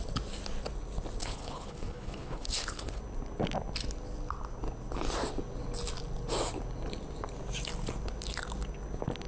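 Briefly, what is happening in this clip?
Close-miked eating sounds of a soft cream-and-cake dessert eaten with a spoon.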